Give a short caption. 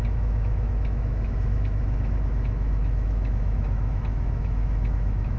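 Kenworth W900L heavy-haul truck's diesel engine running at low speed, heard from inside the cab as the rig is slowly manoeuvred.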